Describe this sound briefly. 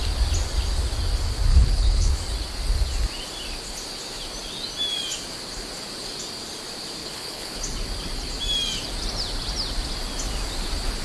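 Wild birds calling in woodland: scattered short chirps throughout.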